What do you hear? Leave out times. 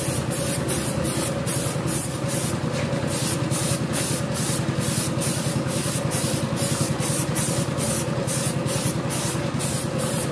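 Gravity-feed spray gun hissing steadily as it sprays light-blue paint onto an engine block, over a steady low hum.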